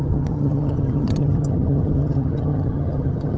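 Steady low rumble of a car travelling at highway speed: tyre and road noise heard from inside the cabin.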